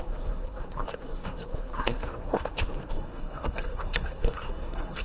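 Close-miked eating: a person chewing and biting into grilled, spice-coated skewered food, heard as many irregular short chewing clicks, the loudest about two and a half seconds in.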